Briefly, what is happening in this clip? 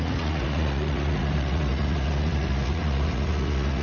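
Tracked mini excavator's diesel engine running steadily under load, with the hydraulics whining as the arm and bucket move.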